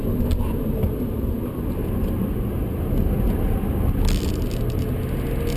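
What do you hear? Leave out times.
Cabin sound of a BMW 125d's four-cylinder turbodiesel under way at about 100 to 120 km/h: the engine note rises and falls as the car accelerates and eases off through the corners, over a steady rumble of road and tyre noise.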